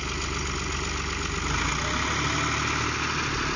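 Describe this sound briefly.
New Holland Ghazi tractor's diesel engine running steadily at idle.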